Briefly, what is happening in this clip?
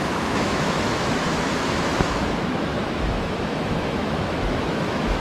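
Steady rush of a river's whitewater rapids.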